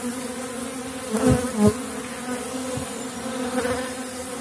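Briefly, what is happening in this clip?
Honeybees humming from an open hive full of bees, a steady, even buzz from a strong colony.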